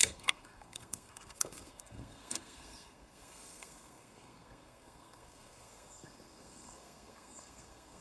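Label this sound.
beer can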